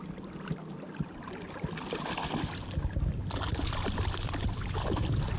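A hooked rainbow trout splashing at the river's surface as it is played toward the net, over the rushing flow of the river. The splashing grows louder in the last couple of seconds.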